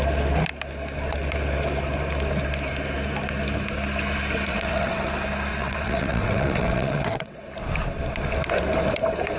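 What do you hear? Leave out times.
Underwater sound through a dive camera's housing.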